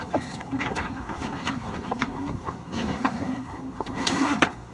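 HP DeskJet GT 5810 inkjet printer printing: the carriage motor runs in short passes with repeated clicks of the paper feed and print head. Paper sheets rustle, loudest near the end.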